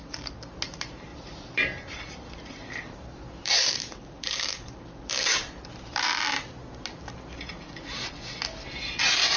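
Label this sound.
tape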